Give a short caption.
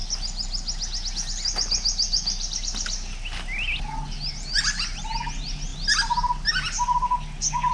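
Several wild birds calling.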